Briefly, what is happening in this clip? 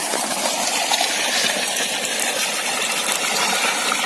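Water pouring steadily from an inflow pipe into a concrete trout pond, a continuous rush and splash.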